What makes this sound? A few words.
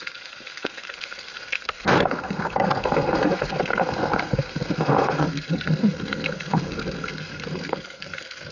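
speargun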